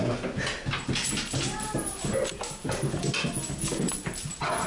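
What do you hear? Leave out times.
Basset hound baying.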